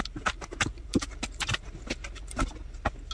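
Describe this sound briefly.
Irregular light clicks and taps from a cat pawing at a string toy on a cat-tree shelf.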